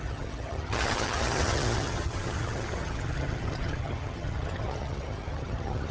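Wind buffeting the microphone over the wash of surf at the water's edge, suddenly louder about half a second in.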